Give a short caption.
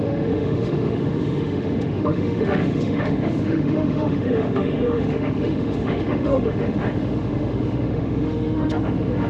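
Coach bus heard from inside the passenger cabin while driving: a steady engine drone mixed with road noise. Faint, indistinct voices sit underneath.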